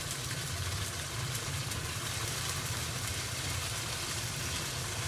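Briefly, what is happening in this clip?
Firm tofu cubes sizzling steadily in oil in a nonstick frying pan, with a few sharp clicks of tongs as the pieces are turned over to brown the other side.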